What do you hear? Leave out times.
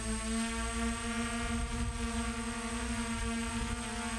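DJI F550 hexacopter's six electric motors and propellers whining in flight, heard from the camera on the craft, the pitch sliding up and down as the throttle changes.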